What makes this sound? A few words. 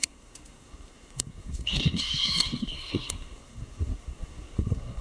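rooster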